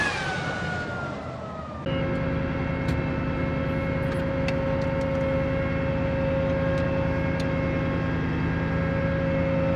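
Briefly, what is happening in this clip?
M270 Multiple Launch Rocket System tracked vehicle.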